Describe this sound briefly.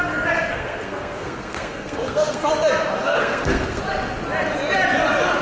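People shouting in a large arena hall, voices carrying on through the bout, with a few dull thuds from the wrestlers grappling on the mat.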